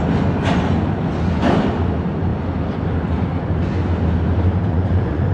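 Loaded intermodal container flatcars rolling slowly through a rail yard as they are shoved by switch engines: a steady low rumble with a few sharp clanks spread across the stretch.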